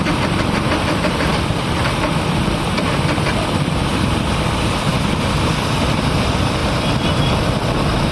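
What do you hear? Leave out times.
Heavy rain falling and motor vehicles driving through floodwater on a street, with a steady rush of rain and water.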